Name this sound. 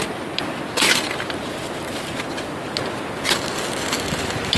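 ferro rod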